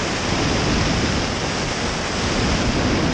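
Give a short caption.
Loud, steady rush of airflow over a camera mounted on the wing strut of an Ikarus C42 ultralight aircraft in flight: wind noise on the microphone that covers the engine and propeller.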